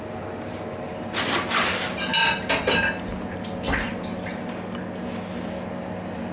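A metal spoon scraping and clinking against a roasting pan while pan juices are spooned over roast pheasants. There are a few sharp clatters between about one and three and a half seconds in, the loudest a short ringing clink, over a steady low hum.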